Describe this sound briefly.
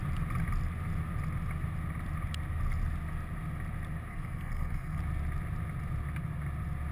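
Wind buffeting an externally mounted camera over the steady low rumble of a vehicle driving along a road.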